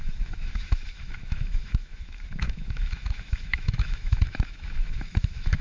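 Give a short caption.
Mountain bike rolling fast down a wet, muddy dirt trail: rumbling tyre noise with a constant clatter of knocks and rattles from the bike over bumps.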